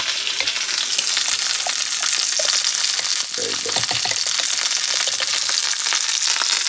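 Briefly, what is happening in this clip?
Hot fat sizzling steadily in a frying pan as a rump roast sears.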